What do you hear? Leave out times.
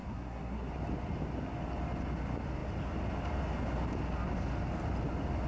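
Wind buffeting the microphone outdoors: a steady low rumble with no distinct events.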